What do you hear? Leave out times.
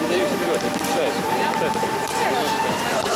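A volleyball being struck during a rally.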